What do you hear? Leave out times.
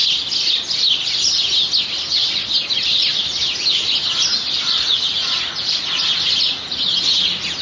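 Many small songbirds chirping together in a dense chorus of quick, high chirps.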